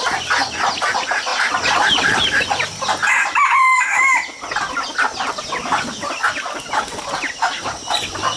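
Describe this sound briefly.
A flock of chickens clucking continually while feeding on scattered grain.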